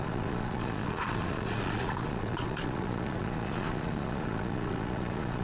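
Microwave oven running with a steady hum. About one and a half seconds in there is a brief crackle as the spaghetti box is handled and opened, followed by a few light clicks.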